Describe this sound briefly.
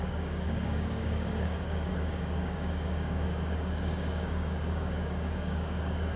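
Steady low mechanical drone of a vehicle.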